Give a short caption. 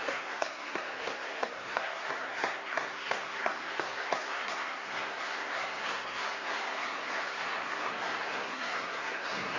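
Audience applause that swells after a brief lull.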